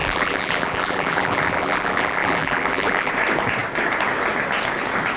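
Studio audience applauding steadily, the clapping breaking out all at once.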